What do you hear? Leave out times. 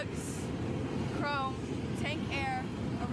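People's voices calling out and laughing in short bursts over a loud, steady low rumble.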